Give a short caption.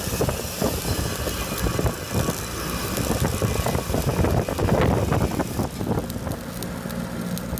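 Stick-welding arc crackling as a rod is run on a steel pipe joint, over the steady running of an engine-driven welding machine.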